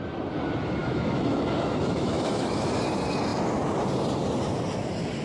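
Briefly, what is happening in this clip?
Jet airliner passing low overhead.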